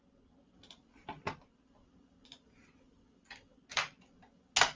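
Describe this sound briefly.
Computer mouse and keyboard clicks, sparse and irregular.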